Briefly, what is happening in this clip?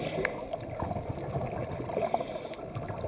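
Underwater sound heard through a GoPro housing.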